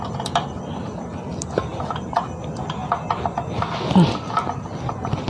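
Scattered light clicks and taps of sheet-metal and plastic connector parts being handled as cables are routed and fitted on a Canon iR6000 copier's automatic document feeder (ADF) frame.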